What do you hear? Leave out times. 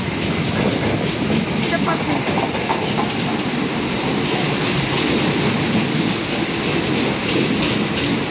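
Mitsubishi subway train running into the station and passing close by: a loud, steady rumble of wheels on the rails, with a few sharp clicks along the way.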